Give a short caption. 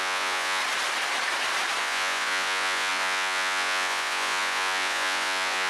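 Wind rustling through tree leaves.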